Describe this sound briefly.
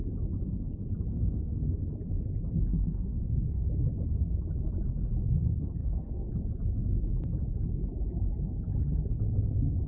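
Underwater ambience: a steady, muffled low rumble of water heard from below the surface, with no distinct bubbles, clicks or calls.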